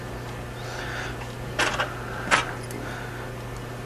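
Two sharp metallic clicks, a little under a second apart, as a small hand tool is handled against a metal rebuildable atomizer, with a soft rustle of handling just before.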